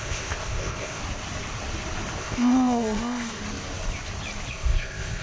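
Waterfall pouring steadily into a pool. About three seconds in, a short voiced call dips and rises in pitch, and faint high chirps come near the end.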